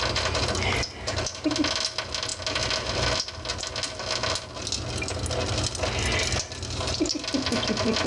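Thin stream of tap water from a kitchen faucet spattering into a stainless steel sink, full of small irregular ticks and splashes as a cat paws at the falling water.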